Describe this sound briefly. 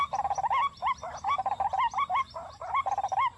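White-breasted waterhen calls.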